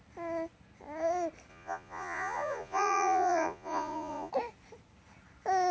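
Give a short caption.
Two-month-old baby cooing: about ten short, pitched, vowel-like sounds, each rising and falling in pitch, with brief pauses between them.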